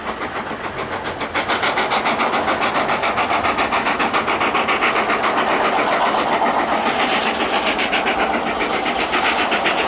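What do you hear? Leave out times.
Taff Vale Railway 85, an 0-6-2 steam tank engine, working hard up a steep bank: a fast, steady beat of exhaust with the coaches rolling over the rails behind.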